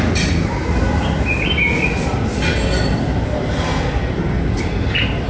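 Red-whiskered bulbul giving short whistled calls, a short phrase about one and a half seconds in and a brief note near the end, over a steady low background rumble.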